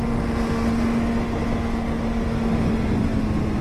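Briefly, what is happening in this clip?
Kawasaki Z1000R's inline-four engine pulling hard through the gears.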